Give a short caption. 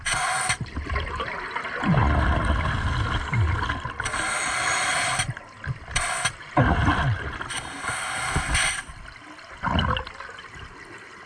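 A scuba diver breathing through a regulator underwater: a hiss on each inhale and a rush of bubbles on each exhale, about four slow breaths.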